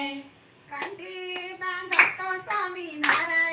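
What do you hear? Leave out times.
A group of women singing a Gujarati devotional kirtan in unison, with hand claps.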